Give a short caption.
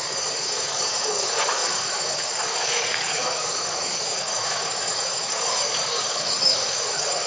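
Insects droning: a steady, unbroken high-pitched whine with fainter high tones above it, over faint scattered short sounds.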